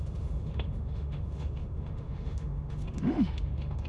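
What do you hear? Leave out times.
Close-up mouth sounds of a person chewing a bite of sauced chicken wing, with many small wet clicks. A steady low hum runs underneath.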